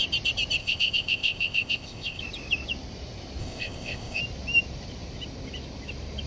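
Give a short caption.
A small bird singing.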